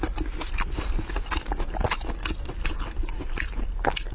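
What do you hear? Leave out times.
Close-miked eating sounds of a person chewing braised pork and fried rice: irregular wet biting, chewing and mouth clicks.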